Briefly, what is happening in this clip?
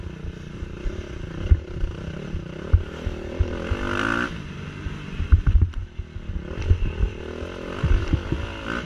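Dirt bike engine heard up close from on board, revving up and down as it is ridden along a rough woods trail, with frequent knocks and clatter from the bumps.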